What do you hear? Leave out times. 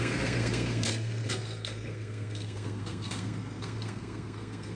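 Toyota pickup truck driving past close by.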